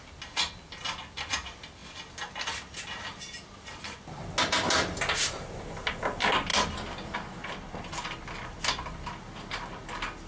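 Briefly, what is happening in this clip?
Small metallic clicks and rattles of bolts and washers being handled and threaded into the flange of a pump station's pressure tank.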